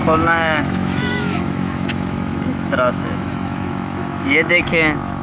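A steady, unchanging engine drone, loud throughout, with a man's voice speaking a few short words over it.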